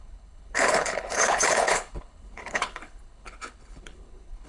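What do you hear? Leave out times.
Small metal lock parts and tools clinking and rattling as a padlock's brass cylinder is handled over a plastic parts tray.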